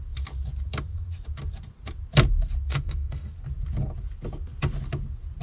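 Screwdriver working screws out of a plastic steering column cover: a run of small irregular clicks and ticks, with a few faint high squeaks and one louder knock about two seconds in.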